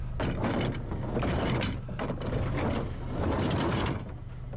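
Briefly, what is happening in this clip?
A vehicle engine idling steadily.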